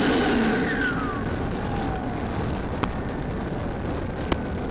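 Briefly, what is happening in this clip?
RC model plane's motor whining with several steady tones.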